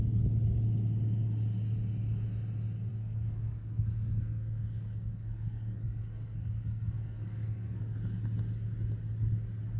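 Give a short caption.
Large farm tractor's diesel engine pulling a seed drill, a steady low drone with rough rumble.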